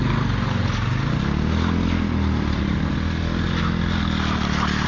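Motorcycle engine running under way, its pitch dipping about a second in and rising again as the revs change.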